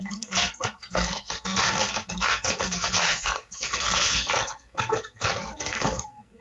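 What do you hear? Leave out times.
Foil wrapper of an O-Pee-Chee Platinum hockey card pack crinkling and tearing as it is opened by hand.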